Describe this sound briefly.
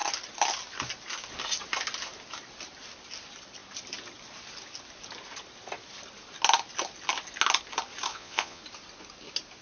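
Raccoons crunching dry food, with scattered sharp clicks and crunches in short runs.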